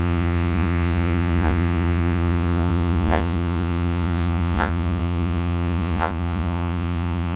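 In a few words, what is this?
construction machinery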